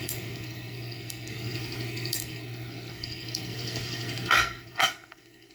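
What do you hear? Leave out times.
Small metal ticks of tweezers working in a brass padlock's keyway over a low steady hum.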